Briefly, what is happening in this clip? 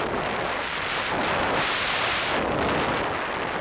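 Loud, steady rush of air over the microphone of an action camera carried on an FPV Raptor model plane in flight, swelling and easing a little as it banks.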